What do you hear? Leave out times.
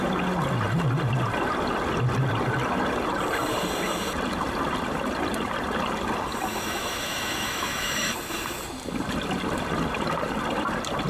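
Scuba diving regulator bubbles heard underwater: a steady bubbling, watery rush, with louder hissing bursts of exhaled bubbles several times.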